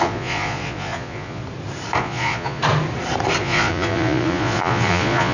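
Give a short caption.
Kitchen knife slicing a carrot into thin strips on a wooden cutting board.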